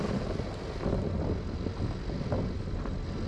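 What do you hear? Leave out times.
Pickup truck driving on a rough forest road: a steady engine and tyre rumble with frequent small jolts and rattles, and wind buffeting the microphone.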